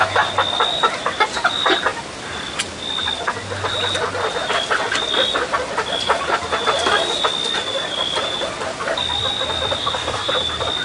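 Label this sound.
chicken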